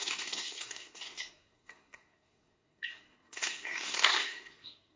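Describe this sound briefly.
Slime squeezed out of a cut balloon, squirting and spluttering into a glass dish in three noisy bursts.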